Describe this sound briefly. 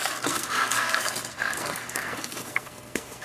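Gravel poured from a plastic five-gallon bucket onto a gravel bed, covering the heating cables with a top layer.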